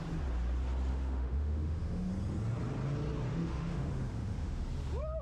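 Off-road vehicle's engine running hard and revving, its pitch rising and falling, over heavy noise from the drive. Near the end a short rising-and-falling whoop cuts through.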